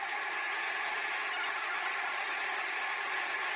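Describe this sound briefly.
Laser marking machine raster-engraving a photo onto a metal plate.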